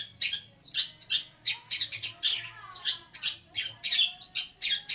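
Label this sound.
shrike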